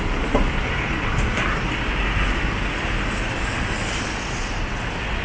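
Steady city traffic noise on rain-wet streets, an even hiss of tyres and engines passing, with a brief faint knock about half a second in.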